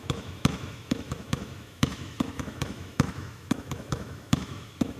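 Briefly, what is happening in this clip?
A basketball being dribbled on a hardwood court, bouncing in a steady rhythm as it goes between the legs and behind the back.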